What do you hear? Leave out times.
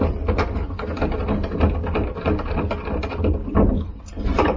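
Irregular clicks, knocks and rattles of hands working a Carbest window's plastic screen-and-blind frame into place and starting its screws, over a low rumble.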